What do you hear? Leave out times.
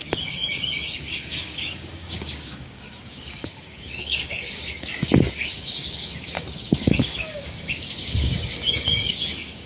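Small birds chirping and twittering throughout.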